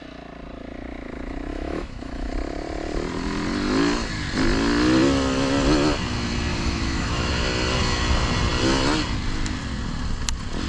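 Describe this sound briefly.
Dirt bike engine being ridden hard, revving up with a rising pitch and backing off again, over and over.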